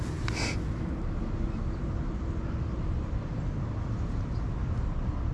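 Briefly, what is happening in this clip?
Steady wind rumble on the microphone.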